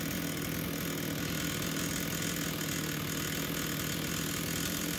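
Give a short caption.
McCulloch Pro Mac 1000 two-stroke chainsaw engine idling steadily at an even pitch, with no revving.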